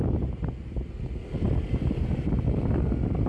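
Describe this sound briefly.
Wind buffeting the microphone during a ride in a moving vehicle: a loud low rumble that swells and dips in gusts.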